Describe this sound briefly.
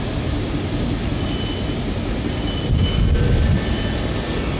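CN diesel road-switcher and a cut of tank cars rolling slowly through a yard switching move: wheels rumbling and clacking over the rail joints.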